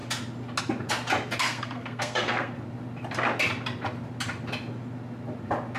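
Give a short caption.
LG Mega Capacity clothes dryer running with a steady low hum, its drum tumbling a load of stuffed animals.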